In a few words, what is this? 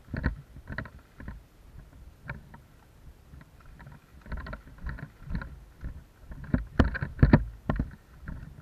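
footsteps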